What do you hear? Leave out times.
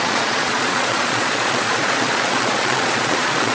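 Water splashing steadily in landscape water features.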